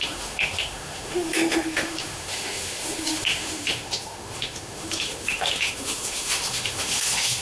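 Egg-filled paratha frying quietly in ghee on a low flame: scattered faint crackles and pops, with light clicks of a metal spatula against the pan as the paratha is turned and pressed.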